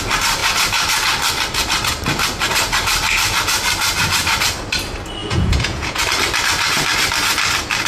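Whole nutmeg being grated on a small flat metal hand grater: quick, even rasping strokes, about five a second, with a pause of about a second past the middle.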